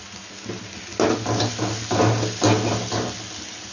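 Chopped onions frying in oil in an aluminium kadai, with a spatula scraping and stirring them in several quick strokes from about a second in.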